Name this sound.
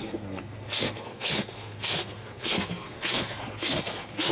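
bear cub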